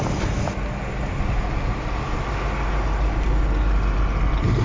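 Car engines running low and steady as cars drive slowly past, with the sound changing abruptly about a second in and again near the end.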